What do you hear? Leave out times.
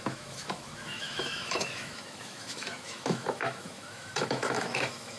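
Steel pipe clamps being loosened and lifted off a glued-up wooden panel.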